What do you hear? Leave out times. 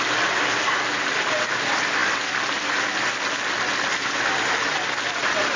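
Oil sizzling steadily in a deep fryer as chicken pieces fry, an even crackling hiss with no pauses.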